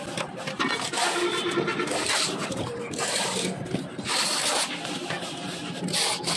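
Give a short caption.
A hand float scraping over wet cement plaster on a brick wall in repeated strokes, as the render is floated smooth.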